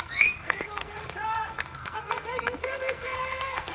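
Audience clapping, with a few short shouted calls and voices over it.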